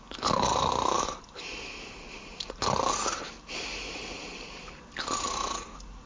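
A person snoring three times, about two and a half seconds apart, each snore followed by a hissing breath out.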